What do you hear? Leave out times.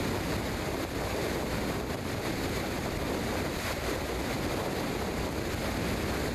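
Torrential rain pouring down and splashing hard on the ground: a steady, dense rush of water that never lets up.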